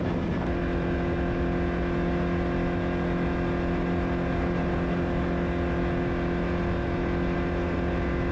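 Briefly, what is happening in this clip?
Boat's outboard motor getting under way.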